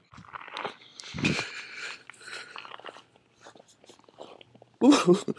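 Footsteps crunching through a thin layer of icy snow, an irregular run of crunches with a louder one about one and a half seconds in. A short voice sound, like the start of a laugh, comes near the end.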